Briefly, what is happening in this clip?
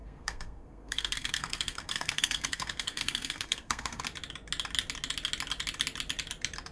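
Typing on a custom mechanical keyboard (TGR Alice case with copper plate, lubed Everglide Dark Jade Black switches, GMK Olivia keycaps): fast runs of key presses broken by short pauses.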